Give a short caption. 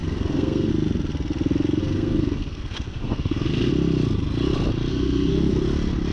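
Hawk 250 dual-sport motorcycle's single-cylinder four-stroke engine running under way. Its pitch rises and falls with throttle and gear changes.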